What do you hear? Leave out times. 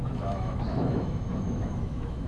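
Running noise of a Resort Shirakami HB-E300 series hybrid diesel railcar heard from inside the passenger cabin: a steady low rumble while the train is moving.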